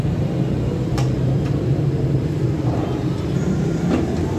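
Steady low mechanical rumble, with a couple of faint brief clicks.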